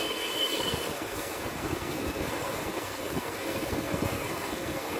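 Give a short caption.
Chalkboard duster rubbing chalk off a blackboard in uneven wiping strokes.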